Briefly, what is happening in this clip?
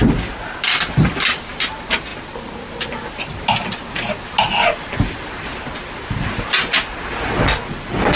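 Clothes being taken out of a wardrobe: hangers and wardrobe fittings clicking and knocking in an irregular string.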